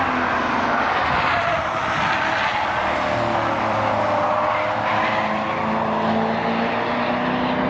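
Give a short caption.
Performance car engines, a Ford Mustang and a Chevrolet Corvette among them, revving and accelerating past one after another, the pitch climbing and dropping through the gears.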